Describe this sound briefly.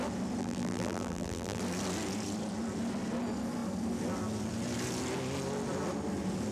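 Porsche 911 GT3 Cup race cars' flat-six engines running steadily at idle, their pitch wavering slightly.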